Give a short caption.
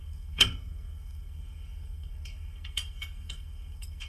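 Metal clinks and clanks of boat-trailer safety chains and a shackle being handled at the hitch.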